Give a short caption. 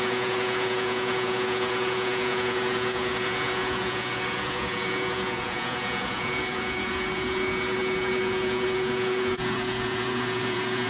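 Steady whirring hum of a motor-driven fan.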